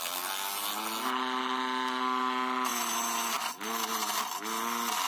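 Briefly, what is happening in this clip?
Small DC motor of a homemade chaff cutter spinning its cutting blade with a steady high whine.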